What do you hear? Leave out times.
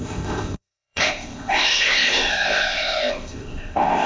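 A pet otter calling with two long, whining, pitched calls.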